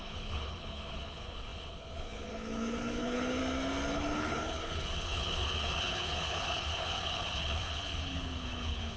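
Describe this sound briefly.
Motorcycle riding along a road, heard from the rider's camera: a steady engine drone under strong wind rush on the microphone.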